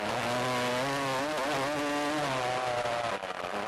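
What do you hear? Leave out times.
Dirt bike engine heard from a camera mounted on the bike, revving up and falling back again and again as the rider accelerates, shifts and rolls off the throttle, over a loud rushing noise.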